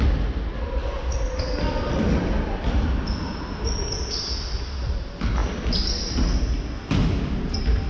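Indoor basketball game on a wooden gym floor: a basketball bouncing, sneakers squeaking in short high chirps, and a couple of sharp thuds about five and six and a half seconds in, echoing in the large hall.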